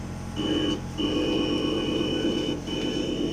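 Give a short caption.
Sirona inLab MC XL dental milling unit's motors running during its automatic calibration.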